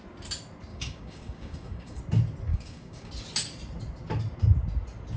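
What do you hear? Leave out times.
Clicks, clinks and knocks of a steel monitor arm being handled and adjusted by hand, with a few heavier thumps.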